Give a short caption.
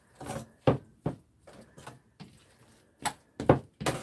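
Metal spoon clinking and scraping against a ceramic bowl as rice is mixed with soy-sauce seasoning, in scattered irregular knocks, with occasional clatter of other tableware.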